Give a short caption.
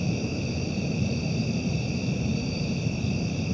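Steady night chorus of crickets and other insects, several high trills holding at a constant pitch, over a continuous low rumble.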